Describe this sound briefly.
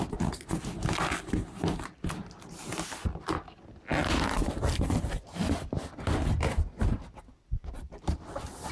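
Packing tape being slit and torn open along the seam of a cardboard shipping box, with the cardboard scraping and rustling.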